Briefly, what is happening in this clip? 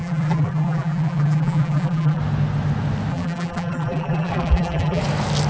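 Small wood fire crackling.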